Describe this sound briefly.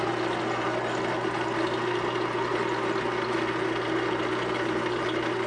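Drill press running steadily as it drills a pilot hole through the compact bender's handle.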